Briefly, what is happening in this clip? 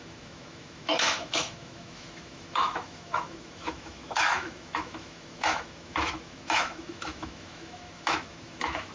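A metal spoon clinking and scraping against a kadhai as thick cooked upma is stirred to mix in desi ghee. There are about a dozen separate short knocks at uneven intervals.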